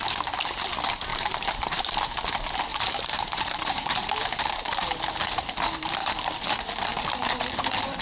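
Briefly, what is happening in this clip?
Hooves of many horses clip-clopping at a walk on an asphalt road, a dense stream of overlapping clicks.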